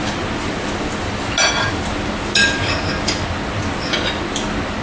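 Metal fork and spoon clinking on a dinner plate while eating: two sharp clinks with a short ring, about a second and a half and two and a half seconds in, then a few lighter taps.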